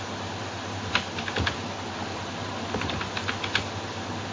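Computer keyboard typing a number: a few separate keystrokes about a second in, then a quicker run of clicks around three seconds in, over a steady low hum.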